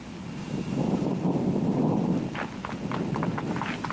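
A golf cart driving along a paved cart path: a low rumble that swells and fades over about two seconds, with a few light clicks in the second half.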